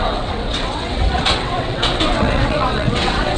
Jinhua Market, West Central Dist., Tainan City - walking in the market
walking in the market
18 February, ~11:00